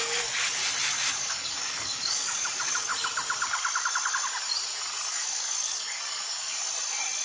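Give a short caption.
Insects chirping: a steady high pulsing trill.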